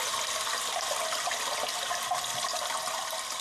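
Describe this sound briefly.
Toilet tank fill valve running, water hissing into the tank and slowly getting quieter.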